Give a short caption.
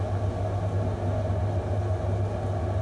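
Electric potter's wheel running with a steady hum while a lump of wet terracotta clay is pressed open on the spinning wheel head.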